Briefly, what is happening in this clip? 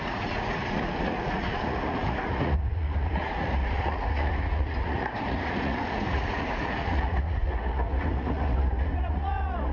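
Mine-train roller coaster cars running along their track with a steady rattling clatter.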